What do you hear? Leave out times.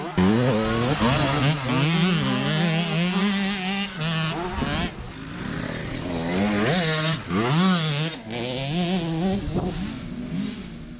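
Small children's dirt bike engines revving up and down while riding, more than one at once, the pitch rising and falling with the throttle.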